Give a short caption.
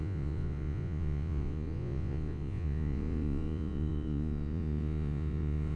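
Motorcycle engine running under way with a steady low drone.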